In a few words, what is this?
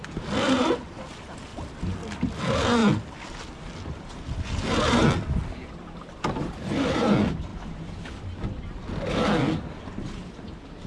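boat oar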